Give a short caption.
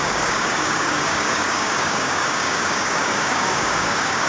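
Heavy rain pouring steadily, drumming on a sheet-metal shed roof.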